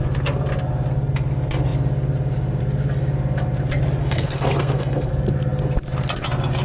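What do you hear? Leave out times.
Metal tie-down hardware clinking and rattling as it is pulled through while a load is secured, over the steady hum of an idling engine.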